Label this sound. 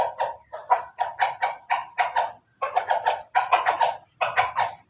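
chicken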